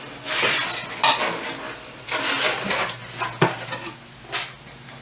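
A cardboard subscription box being opened by hand: a few scraping, rustling pulls at the flaps and contents, with a couple of sharp knocks in between.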